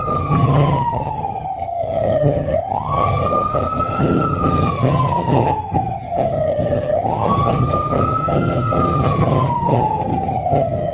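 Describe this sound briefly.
A wailing siren: each cycle rises quickly in pitch.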